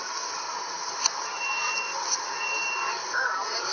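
Metro train door-closing warning beeps: two high beeps of about half a second each, a little apart, over the steady noise of the train and platform. A sharp click comes just before them. The audio is played in reverse.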